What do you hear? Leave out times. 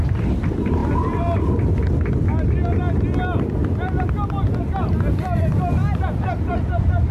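Wind buffeting the microphone, under many overlapping excited shouts and cheers from players and spectators after a goal.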